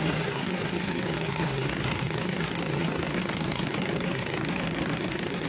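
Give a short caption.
MechMaxx SM-26 portable band sawmill running steadily at full throttle as its blade makes a slow cut through a log.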